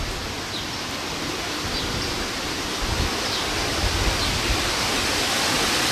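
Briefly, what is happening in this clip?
Outdoor breeze rustling through tree leaves as a steady hiss, with wind buffeting the microphone as a low rumble at times.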